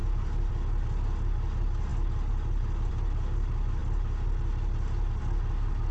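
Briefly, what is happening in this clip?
Diesel truck engine and road noise inside the cab of a moving truck: a steady, loud drone with a deep rumble.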